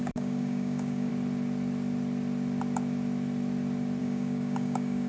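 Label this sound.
computer mouse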